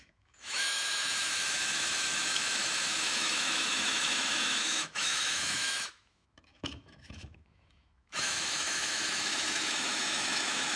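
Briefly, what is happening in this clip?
Ryobi cordless drill spinning a pocket-hole bit through a 2x4 in a Kreg pocket-hole jig, drilling two pocket holes.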